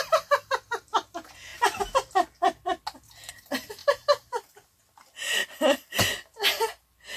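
A woman laughing in a quick run of short "ha-ha" giggles, about four or five a second, trailing off into a few breathy puffs near the end.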